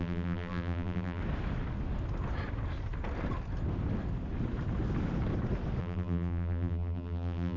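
Wind buffeting the camera microphone on a downhill mountain bike at speed, with the tyres rumbling over the dirt trail and a few faint knocks and rattles from the bike.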